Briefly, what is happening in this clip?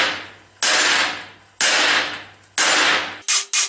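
Short-handled sledgehammer striking the upright steel plate of a MIG-welded T-joint, each blow a ringing metal clang, to break the fillet weld in a hammer test.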